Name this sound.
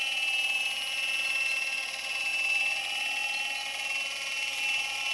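RC helicopter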